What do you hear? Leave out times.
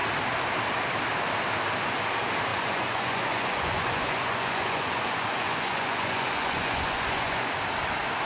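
Really heavy rain pelting down on a corrugated metal shelter roof: a loud, steady, even hiss that doesn't let up.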